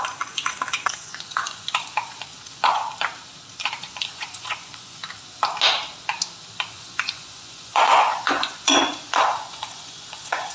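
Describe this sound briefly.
Slotted steel spatula stirring peanuts frying in a steel kadhai: irregular scrapes and clinks of metal on the pan, over a faint sizzle of the hot oil.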